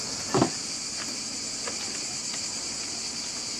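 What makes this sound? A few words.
almonds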